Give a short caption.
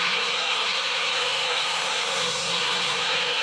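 Corded rotary tool with a cutoff wheel cutting through 3/16-inch steel lift cable: a steady high motor whine over a gritty grinding hiss.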